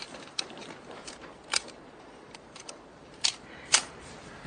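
Pistol misfiring: several sharp metallic clicks as the trigger is pulled and no shot goes off, the loudest near one and a half and three and a half seconds in.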